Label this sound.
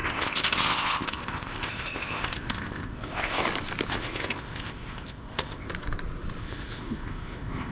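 rustling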